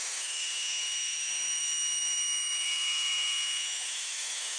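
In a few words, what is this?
table saw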